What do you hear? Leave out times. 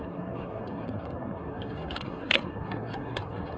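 Steady low noise of open water and light wind around a small outrigger canoe.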